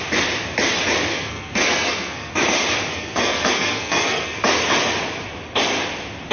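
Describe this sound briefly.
Footsteps of someone walking close to the microphone.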